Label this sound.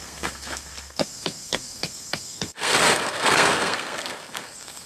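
tarp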